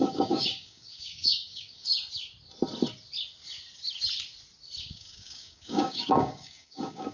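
Small birds chirping over and over, high and steady. Beneath them come several bursts of rustling and crunching as soil is pressed into a terracotta pot with gloved hands, and one sharp knock about two-thirds of the way in.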